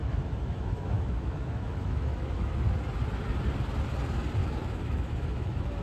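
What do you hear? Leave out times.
Steady outdoor crowd background: indistinct chatter of passers-by over a continuous low rumble.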